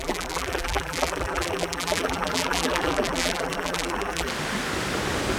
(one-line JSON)
{"title": "Las Palmas, Gran Canaria, stones in water", "date": "2017-01-24 13:10:00", "latitude": "28.15", "longitude": "-15.43", "altitude": "11", "timezone": "Atlantic/Canary"}